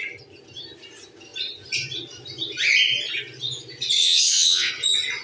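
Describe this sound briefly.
Caged aviary birds, among them parakeets, chirping and calling in many short, overlapping calls.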